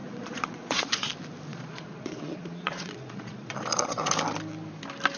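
Cat food packaging being handled: sharp clicks, then a crinkly rustle of plastic about four seconds in, over a steady low hum.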